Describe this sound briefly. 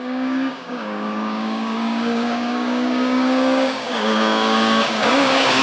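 Race car engine revving hard through a cone slalom, its pitch climbing and dropping sharply with quick throttle lifts and gear changes.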